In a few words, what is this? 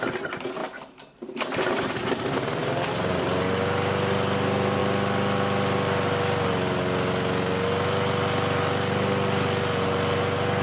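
lawnmower engine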